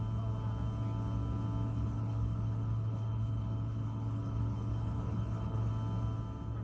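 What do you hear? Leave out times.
Cabin noise of a regional jet with tail-mounted engines in flight.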